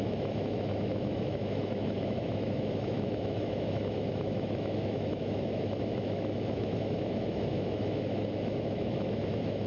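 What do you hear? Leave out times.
Robin DR400 light aircraft's piston engine and propeller running steadily in flight, heard inside the cockpit as a loud, even, low-pitched drone.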